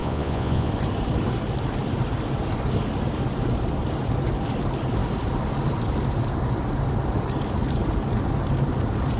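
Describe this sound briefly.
Rain hitting a small car's windscreen, heard from inside the car over steady tyre and road noise on a wet motorway, with a constant low rumble.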